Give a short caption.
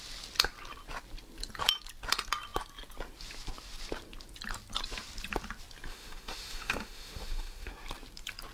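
Close-up eating of braised beef bone marrow: biting and chewing with many short clicking mouth sounds, and a metal spoon scraping marrow out of the bone.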